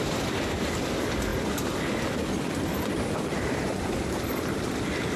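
Steady rushing noise of a mountain bike rolling along a rough trail: tyre rumble on the ground, with wind on the microphone and a few faint ticks.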